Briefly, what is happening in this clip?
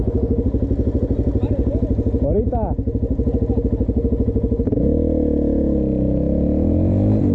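Dual-sport motorcycle engine running while riding, heard from the rider's helmet, its pitch rising and falling with the throttle.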